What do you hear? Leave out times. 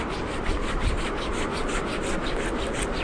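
Hands rubbing rapidly back and forth across a person's back over a cotton T-shirt in quick, even strokes: the neurotherapy 'aari' (hand-saw) stroke done with the edges of the hands.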